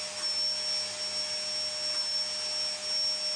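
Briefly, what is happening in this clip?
Canister vacuum cleaner, rigged as a wet vacuum through a glass-jar liquid trap, running steadily as its small nozzle sucks cleaning liquid out of damp sofa fabric. It gives a steady rushing hiss with a high whine whose pitch wavers slightly.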